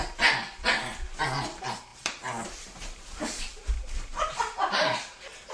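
A small dog barking repeatedly in short barks, about two a second.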